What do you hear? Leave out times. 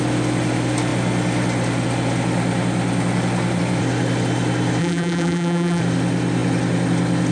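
Menta Giromix silage unloader-mixer wagon at work, run from a tractor: a steady, loud machine drone with a low, even hum as its rotating cutter drum mills silage off the silo face into the wagon.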